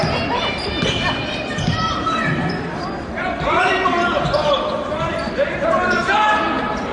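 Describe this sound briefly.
A basketball is dribbled on a hardwood gym floor during play, with players' and spectators' voices ringing in the big hall.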